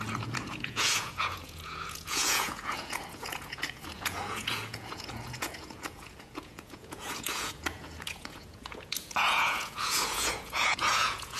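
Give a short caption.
Eating sounds of a person gnawing braised pork leg bone: irregular wet chewing, smacking and sucking as the soft meat and tendon are pulled off the bone, with a few louder sucking slurps.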